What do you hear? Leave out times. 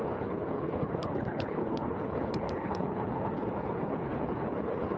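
Go-kart motor heard from the driver's seat while lapping a track, its pitch drifting up and down as speed changes through the corners, over steady running noise.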